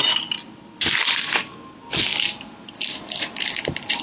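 Gift wrapping paper crinkling in about four short bursts as a tiny wrapped present is pulled from a felt stocking and handled.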